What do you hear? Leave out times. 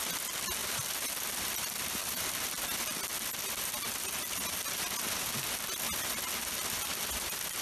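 Steady dense patter of rain mixed with small ice pellets falling onto a car's metal hood and the ground around it.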